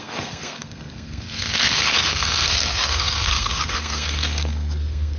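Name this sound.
leaves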